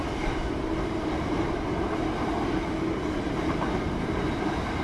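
A train running on the line: a steady rumble with a faint low hum through it.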